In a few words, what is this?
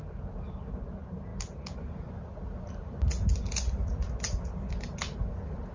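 earrings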